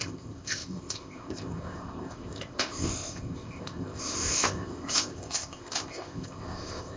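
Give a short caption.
Close-up eating sounds.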